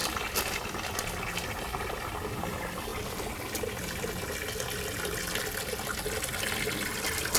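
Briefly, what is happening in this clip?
Water running from a spout into a stone basin.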